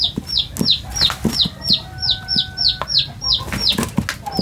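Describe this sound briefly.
Chickens clucking.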